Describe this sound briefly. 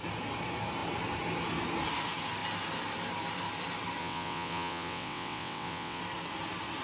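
Sawmill band saw running and cutting lengthwise through a large trembesi hardwood log, a steady whirring noise of blade and machinery.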